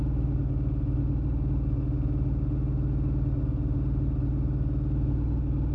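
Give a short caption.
A 2013 Ducati Monster 1100 EVO's air-cooled L-twin, breathing through a Termignoni exhaust, idles steadily.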